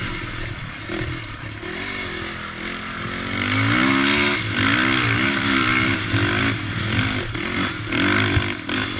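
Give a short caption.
Racing quad's engine, heard from on board, revving up and easing off again and again as it is ridden hard around a dirt track.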